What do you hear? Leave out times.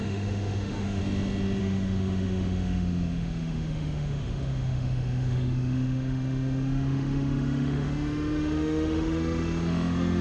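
Race-prepared Lotus Twin Cam four-cylinder engine in a Tornado Fiat 600 at full throttle on a race track.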